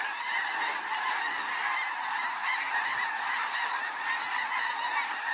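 A huge flock of snow geese calling as it circles low overhead, thousands of honking calls blending into one dense, steady din.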